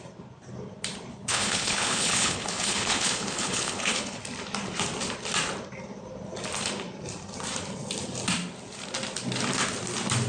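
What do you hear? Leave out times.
Plastic courier mailer being cut and torn open, its plastic and bubble-wrap lining crinkling and crackling with many sharp clicks.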